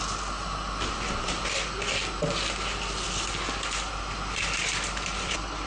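Rice being tipped and scraped by hand off a plastic sieve into a pot of milk: short rustling patters of falling grains in two clusters, and a light knock of the sieve against the pot rim near the middle, over a steady background hum.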